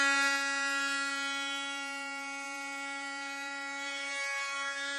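Porter Cable 20V cordless tool's electric motor running at a steady speed with a steady whine, powered by a Black & Decker 20V battery notched to fit it.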